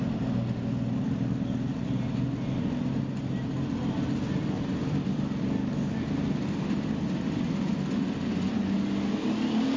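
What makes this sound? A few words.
tractor engine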